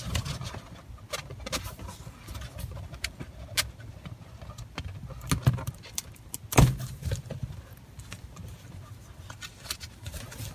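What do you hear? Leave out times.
Scattered rustling and small clicks from latex balloons being handled.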